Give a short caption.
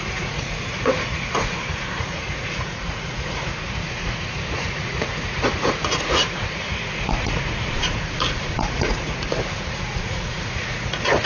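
A metal ladle stirring pangasius fish pieces in an aluminium pot, clanking against the pot's side now and then.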